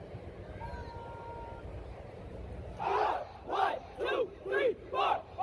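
A group of voices shouting together in unison six times, about two shouts a second, starting about two and a half seconds in, over a steady low background hum.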